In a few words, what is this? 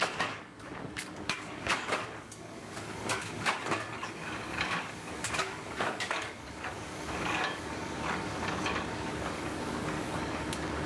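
rolling mill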